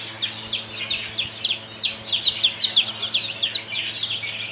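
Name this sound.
chick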